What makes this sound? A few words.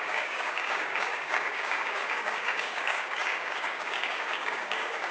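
applause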